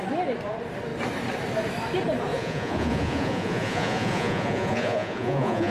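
Spectators' voices in an indoor ice rink, talking and calling out during a youth hockey game, with a few sharp knocks from play on the ice.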